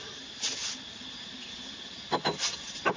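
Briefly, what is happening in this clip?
Stone mortar and pestle pounding chillies into a paste.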